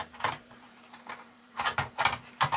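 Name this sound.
circuit board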